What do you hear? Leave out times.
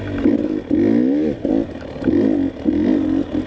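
Enduro dirt bike engine revving up and down over and over as it is ridden hard, the throttle opened and chopped in quick succession, with scattered knocks and clatter.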